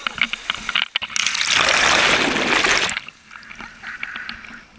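Sea water rushing and splashing for about two seconds, the loudest sound here, as the parasailers skim or dip into the ocean surface. Short clicks and ticks come before it.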